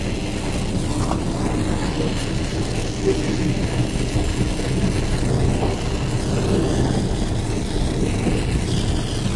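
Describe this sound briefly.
Gas torch flame burning with a steady hiss and rumble while aluminium tube is brazed with a filler rod.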